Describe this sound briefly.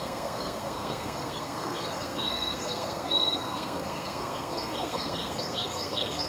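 Varied tit singing.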